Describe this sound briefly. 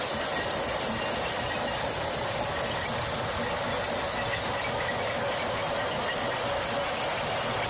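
A jaw crusher module running with a steady, unchanging mechanical noise that carries a faint high whine. No distinct crushing impacts or glass breaking can be picked out.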